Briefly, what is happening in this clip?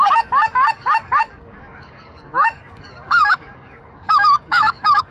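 Geese honking and clucking, many calls overlapping in quick bursts with short gaps between them.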